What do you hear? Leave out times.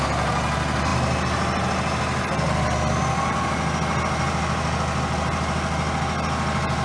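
A 1976 Case 2470 tractor's six-cylinder turbo diesel engine running steadily.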